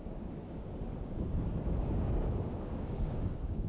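Small waves breaking on a sandy beach, with wind buffeting the microphone; the wash swells a little around the middle.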